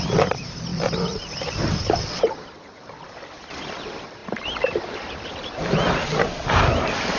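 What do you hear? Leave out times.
Lions growling in uneven bouts while feeding on a hippo calf's carcass.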